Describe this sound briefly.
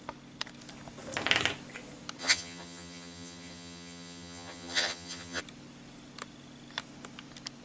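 Scattered light clicks and taps at an irregular pace.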